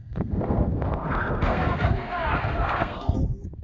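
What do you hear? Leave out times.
Rough action-camera sound of trail runners racing through water: splashing and wind buffeting the microphone.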